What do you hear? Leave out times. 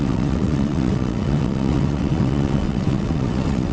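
Cabin noise inside a Boeing 767-300 airliner on final approach with flaps extended: the steady rush of air and engine noise with a steady low hum, unchanging throughout.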